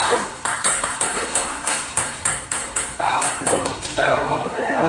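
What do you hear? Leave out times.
Table tennis ball clicking off bats and the table in quick sharp knocks.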